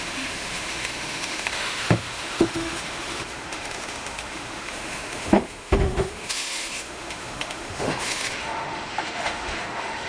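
Egg-coated beef slices (yukjeon) sizzling in oil in a frying pan, with several sharp clicks of chopsticks against the pan and plate as the pieces are lifted out.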